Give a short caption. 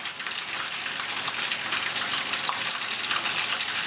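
Vietnamese spring rolls shallow-frying in hot oil in a frying pan: a steady sizzle full of fine crackling that goes on throughout.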